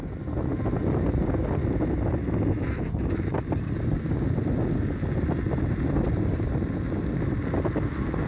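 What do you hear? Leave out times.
Loud, steady rush of wind on the microphone from riding a Begode T4 electric unicycle at about 50 km/h.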